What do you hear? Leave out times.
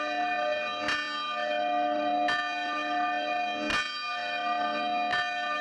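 A single swinging church bell tolling.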